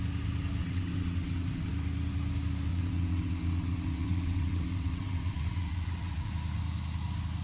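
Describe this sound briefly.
1984 GMC 1500 pickup's engine idling steadily.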